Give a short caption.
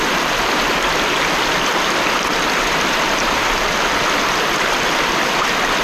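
Shallow river riffle running over stones: a steady rushing of water.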